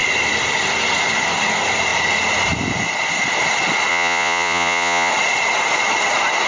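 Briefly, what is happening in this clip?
Zillertal U class narrow-gauge steam locomotive standing at the platform, its steam hissing steadily with a constant high whistling note in it.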